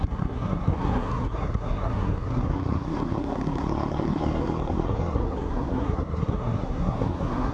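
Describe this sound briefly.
Motorcycle engine running under way, its pitch rising and falling with the revs, under heavy wind rush on the onboard microphone.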